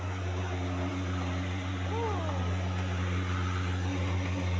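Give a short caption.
Blue canister vacuum cleaner running steadily as its floor nozzle is pushed over a rug: a loud motor drone with a deep hum and a high hiss.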